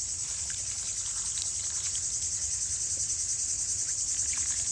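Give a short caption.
Steady, high-pitched chirring of a cricket chorus, with water pouring, splashing and trickling over fruit in a basket at times.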